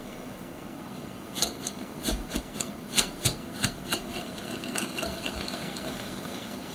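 A whisk stirring eggs and sugar in a glass bowl, tapping against the glass in a run of light, irregular clicks starting about one and a half seconds in, then quieter stirring.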